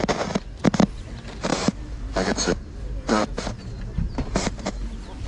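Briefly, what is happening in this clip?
An ITT Schaub-Lorenz Tiny 33 portable transistor radio being tried out by hand: a steady low rumble.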